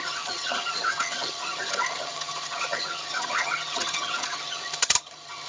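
Metal spoon scraping and pressing wet watermelon-and-garlic pulp against a plastic mesh sieve: quick, irregular scratchy ticks, with one sharp knock about five seconds in.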